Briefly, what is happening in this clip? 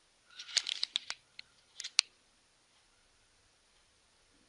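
A clear plastic bag crinkling as fingers handle and press it, in three short crackly bursts.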